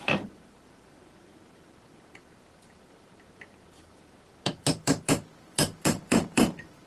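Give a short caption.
Small hammer tapping a centre punch into a metal block held in a machine vise, marking hole positions for drilling.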